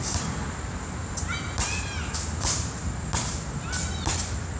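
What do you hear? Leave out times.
Basketball being dribbled on an outdoor asphalt court.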